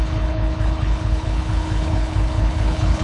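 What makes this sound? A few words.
diesel locomotive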